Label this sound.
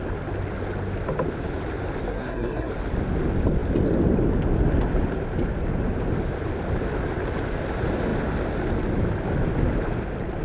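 sailboat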